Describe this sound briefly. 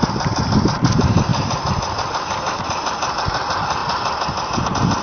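Small electric motor whirring steadily, the flywheel motors of a motorized Nerf blaster spinning, with low wind rumble on the microphone.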